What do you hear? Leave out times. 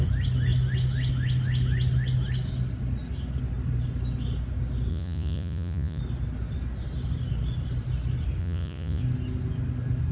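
Outdoor ambience: a steady low hum with small birds chirping throughout.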